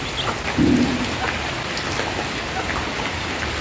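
Steady rain falling, an even hiss throughout, with one short low sound about a second in.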